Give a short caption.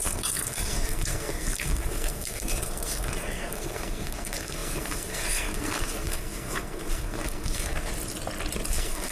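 Close-miked eating by hand: chewing, small wet mouth clicks and the soft squish of fingers working fried rice and saucy veg manchurian.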